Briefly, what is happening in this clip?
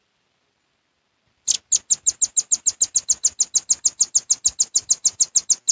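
Velvet-fronted nuthatch calling: a single sharp high note.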